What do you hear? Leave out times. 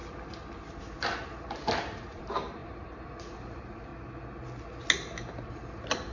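Light clicks and taps of small plastic parts, the battery's vent caps and a plastic funnel, being handled and set down on a wooden table, about five in all, over a faint steady hum.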